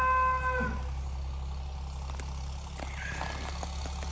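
A Charolais calf, stuck in a round bale feeder, bawls once in the first second; the call rises in pitch and is then held. Under it runs the steady low drone of an idling engine.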